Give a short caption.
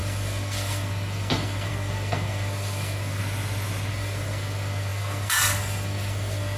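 Steady low hum with a few brief handling noises.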